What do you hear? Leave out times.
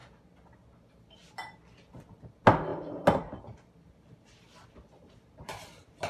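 Kitchen utensils working in a metal saucepan.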